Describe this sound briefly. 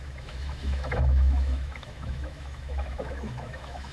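Wind buffeting the microphone in gusts, with waves slapping and knocking against the hull of a small open boat in choppy sea.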